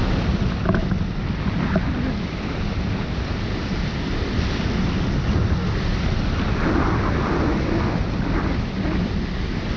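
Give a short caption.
Wind noise from the airflow of a hang glider in flight buffeting the microphone of a camera mounted on the wing: a loud, deep, steady rush that swells and eases in gusts.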